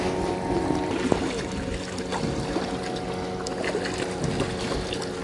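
Distant motorboat's outboard engine running at a steady drone as it crosses the river.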